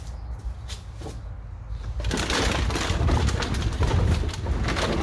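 Plastic bottles crackling and clattering, with gravel crunching underfoot, start about two seconds in and keep going. Beneath them is a low rumble.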